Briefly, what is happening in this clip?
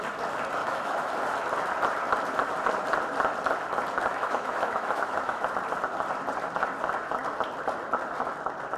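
Audience applauding.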